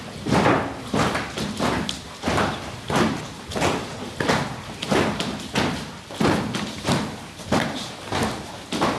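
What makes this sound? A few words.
footsteps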